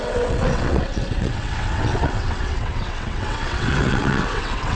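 Wind rumbling over the microphone while riding an electric dirt bike, a 2023 Surron Light Bee X, with a faint steady whine from the electric drive under the rush.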